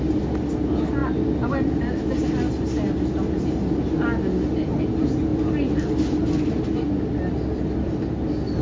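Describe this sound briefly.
Inside the carriage of a Class 150 Sprinter diesel multiple unit running along the line: a steady drone from its underfloor diesel engine and the rumble of wheels on rail, with scattered faint clicks from the track.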